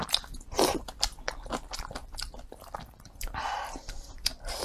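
Close-miked chewing and biting of food, a quick run of wet mouth clicks and crunches, with two short noisy mouth sounds a little past the middle.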